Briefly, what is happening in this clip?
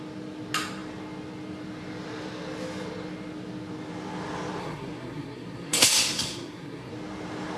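Steel table knives clacking against metal as a robot arm's electromagnet picks them up and drops them into a steel cutlery holder.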